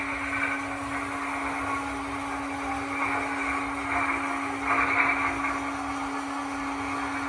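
Model railway turntable turning under a gauge 1 locomotive: a small electric drive motor whirring steadily over a constant low hum, swelling slightly three and a half to four and a half seconds in.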